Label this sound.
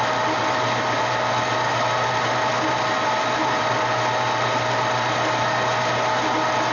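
lathe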